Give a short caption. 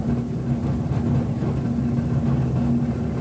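Sweed PCR1034 scrap prechopper running steadily while chopping scrap shotgun shells: a constant low hum with a continuous dense clatter.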